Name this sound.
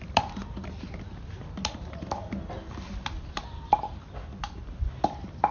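clinks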